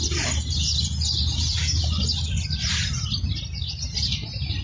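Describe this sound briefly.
Small birds chirping faintly and intermittently, over a low steady rumble.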